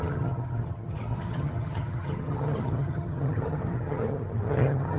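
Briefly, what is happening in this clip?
Off-road Trophy Truck race engines revving hard as the trucks pass one after another. The engine pitch climbs and drops again and again with throttle and gear changes.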